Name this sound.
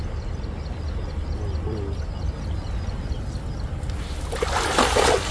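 cast net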